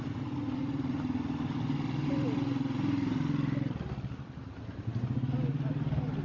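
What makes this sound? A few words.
motorcycle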